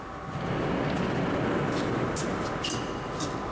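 A vehicle passing: a rumble that swells about half a second in and fades near the end, with a few light clicks, over a steady hum.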